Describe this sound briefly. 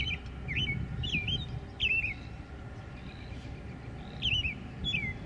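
A songbird singing in bouts.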